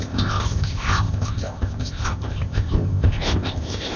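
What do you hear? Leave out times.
Several people eating crispy fried chicken by hand: faint crunching bites and chewing, heard as scattered small crackles, over a steady low hum.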